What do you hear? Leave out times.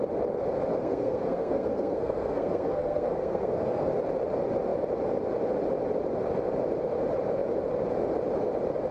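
Steady, muffled drone of a Raptor 1600 FPV model plane in flight, its stock electric motor and propeller running with the rush of airflow, heard from the onboard camera inside its housing.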